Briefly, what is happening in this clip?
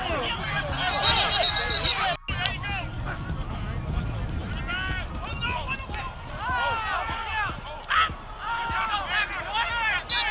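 Overlapping voices of people talking and calling out.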